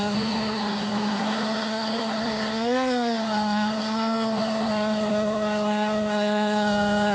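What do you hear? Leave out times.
Large two-stroke chainsaw running at full throttle while cutting into the base of a big tree trunk.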